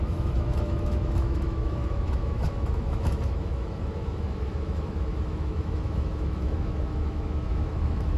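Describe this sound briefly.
Alexander Dennis ALX400 Dennis Trident double-decker bus under way, heard from the upper deck.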